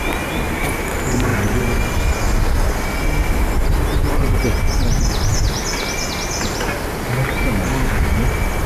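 Outdoor field ambience: a bout of quick, repeated high chirping, typical of small birds, over a low rumble, with a few faint distant voices.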